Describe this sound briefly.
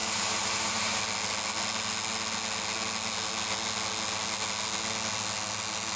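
Pneumatic engraver's handpiece buzzing steadily as its graver chisels an outline into a polished metal Harley-Davidson engine cover.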